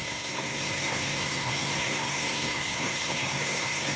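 Sawmill saw cutting lengthwise through a log: a loud, steady hissing whine with faint regular ticks, growing a little louder about a second in.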